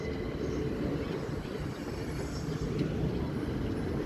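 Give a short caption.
Class 377 Electrostar electric multiple unit running past the platform: a steady rumble of wheels on rails, with a faint high squeal from the wheels now and then.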